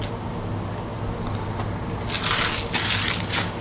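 Foil trading-card pack wrappers crinkling as packs are handled: a faint crinkle near the start, then a longer bout of crinkling from about two seconds in.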